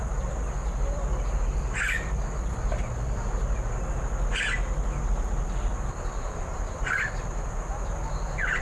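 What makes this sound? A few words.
insects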